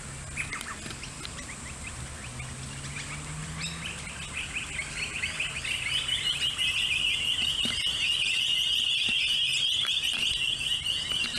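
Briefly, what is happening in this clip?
Noisy miners mobbing with harsh alarm chatter, many birds calling rapid repeated notes at once.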